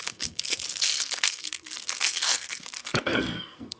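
Clear plastic wrapping crinkling and tearing as it is peeled off a new tube mod by hand, dense and continuous, dying away about three and a half seconds in.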